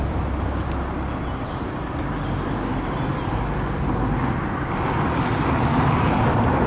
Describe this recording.
At the "Pförtnerhäuschen", Beelitz Heilstätten, former janitor's lodge, now an inn with very tasty asparagus dishes, as is the regional prime specialty.